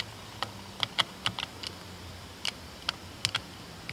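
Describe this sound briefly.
Scattered light clicks and taps, irregularly spaced, from the plastic housing of an air conditioner's GFCI plug being handled and turned over in the hand.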